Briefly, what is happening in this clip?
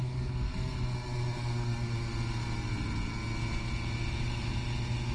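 Racing go-kart engine running hard, heard from on board.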